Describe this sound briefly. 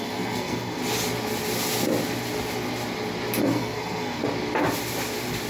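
Pieces of raw meat and vegetables being set by hand into a metal cooking pot: a few soft knocks and sharp clicks over a steady low hum, with brief voices now and then.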